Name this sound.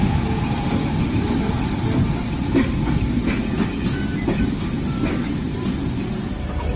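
steam train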